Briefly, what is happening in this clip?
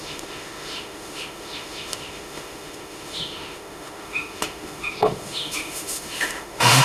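Cheddar being grated on a rasp grater over a dish of tortilla chips.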